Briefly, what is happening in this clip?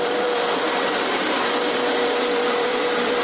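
Hoover PowerScrub XL Pet upright carpet cleaner running steadily as it scrubs and extracts carpet. Its motor holds one steady tone over a constant rushing suction noise.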